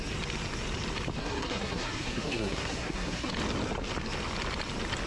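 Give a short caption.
Wind buffeting the microphone while a mountain bike rolls along a dirt trail, a steady rushing noise with occasional clicks and knocks from the bike.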